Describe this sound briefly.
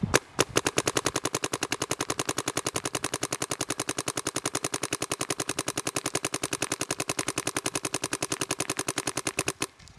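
Dye DM11 electropneumatic paintball marker firing long, rapid strings of shots.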